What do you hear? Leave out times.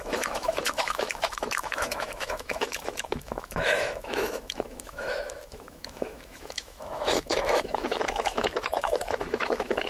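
Close-miked wet chewing and slurping of enoki mushrooms in a spicy broth: a dense run of small wet mouth clicks and smacks.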